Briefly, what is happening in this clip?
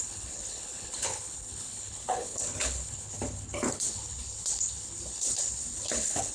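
Hot oil sizzling in a steel pot with dried red chillies and seeds frying, crackling with scattered sharp pops.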